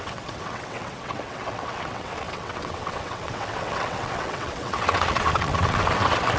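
Skis carving over packed snow with a continuous scraping hiss, mixed with wind rumbling on the helmet-mounted camera's microphone. It grows louder and rougher about four and a half seconds in.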